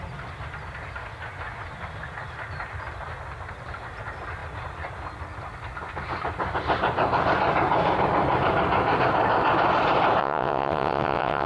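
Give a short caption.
Two GWR steam locomotives double-heading a passenger train, a Castle-class 4-6-0 and a 2-8-0 tank engine, working hard with a rapid stream of exhaust beats.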